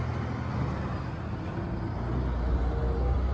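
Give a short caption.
Semi-truck's air horn sounding two blasts of a multi-tone chord.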